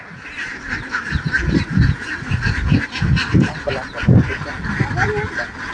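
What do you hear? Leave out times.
A large flock of farmed ducks quacking and calling all together, a dense steady chatter.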